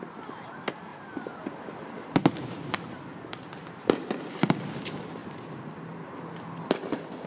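Aerial fireworks shells bursting overhead: sharp bangs at irregular intervals of a second or so, with a quick run of pops and crackle near the end.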